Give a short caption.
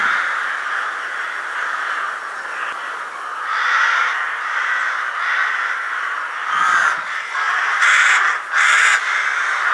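A large winter flock of rooks cawing continuously, many calls overlapping into a steady din, with louder close caws standing out at intervals. The birds are gathering at an assembly site before going to roost.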